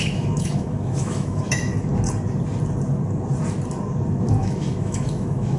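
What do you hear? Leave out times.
Mouth sounds of someone chewing soft lasagna, with a few short clicks of a metal fork against a ceramic plate, over a steady low background hum.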